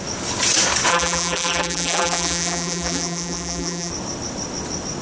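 Sheets of paper being handled and shuffled on a desk, with two sharper crinkles in the first two seconds and rustling that fades out about three seconds in. Under it runs a steady, rapidly pulsing high-pitched chirp like a cricket's.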